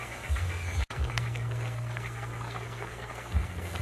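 A metal ladle stirs a pot of pork-feet and bamboo-shoot soup, giving a few dull knocks, over a steady low hum. Faint rapid chirping runs in the background, and the sound drops out for an instant about a second in.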